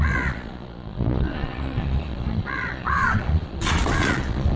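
House crow cawing: four harsh caws, two of them close together near the middle of the stretch. A brief burst of rustling noise comes just before the last caw.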